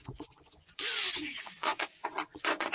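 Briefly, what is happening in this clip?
Angle grinder with a twisted-wire cup brush running steadily, scouring rust off a steel wheel rim.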